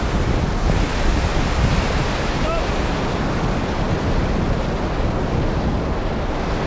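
Whitewater of a Class III river rapid rushing and churning around an inflatable raft, a steady loud wash of breaking water.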